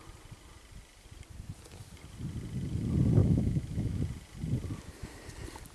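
Wind gusting over the microphone: a low rumble that builds about two seconds in and dies down again near the end.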